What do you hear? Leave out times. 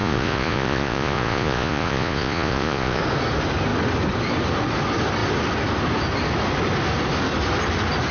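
Freight train of ethanol tank cars rolling steadily past close by: the continuous rumble and rattle of wheels on rail.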